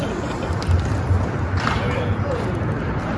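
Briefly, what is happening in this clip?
A few brief, faint snatches of people's voices over a steady low rumble.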